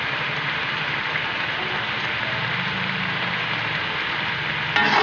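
Salted shark stir-fry with green chili bubbling and sizzling in a little water in a wok: a steady hiss over a low hum. About four and a half seconds in, a metal spatula stirs and scrapes through the pan, briefly louder.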